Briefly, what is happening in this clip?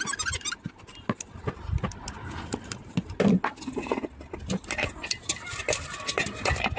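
Pliers clicking and scraping against the plastic centre hub of a stainless-steel spin mop basket, with scattered sharp knocks of metal on metal.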